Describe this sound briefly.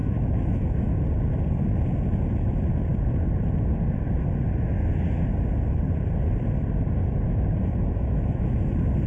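Steady low rumble and hiss of a car being driven: tyre and wind noise, even throughout with no engine note standing out.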